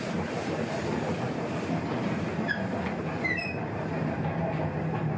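Small forest-railway train rolling slowly, its open passenger car rattling over the rails. A few short, high metallic squeals come about two and a half and three and a half seconds in, followed by a low steady drone.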